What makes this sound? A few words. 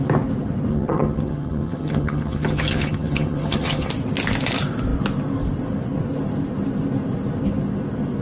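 plastic packaging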